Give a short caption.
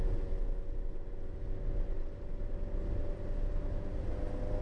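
Mazda MX-5 Miata's 2.0-litre SkyActiv four-cylinder, fitted with a Skunk2 Alpha 4-1 header and Remark cat-back exhaust, cruising at a steady throttle, heard from inside the cabin: a steady low exhaust rumble.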